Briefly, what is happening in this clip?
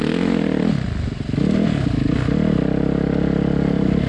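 Yamaha YZ450F dirt bike's single-cylinder four-stroke engine running under load.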